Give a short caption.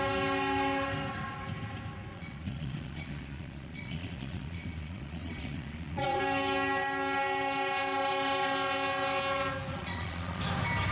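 Freight train passing close by: the lead Union Pacific diesel locomotive's air horn sounds three long blasts.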